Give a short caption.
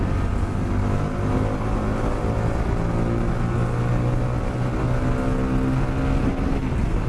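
Motorcycle engine running under way, its pitch rising and falling with throttle and gear changes, over a heavy low rumble of wind on the microphone.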